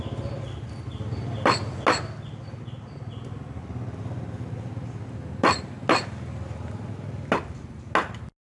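Kitchen knife chopping raw pork on a round wooden chopping board: about six sharp knocks of the blade against the wood, coming in pairs a fraction of a second apart. Near the end come a few short metallic clinks with a brief ringing tone.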